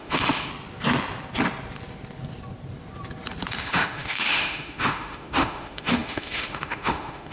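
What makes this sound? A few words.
slime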